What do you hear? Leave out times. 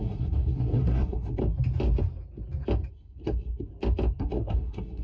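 A thin wire pick scraping, rubbing and tapping inside a fuel tank in irregular strokes as it fishes for a small dropped part, over low rumbling handling noise.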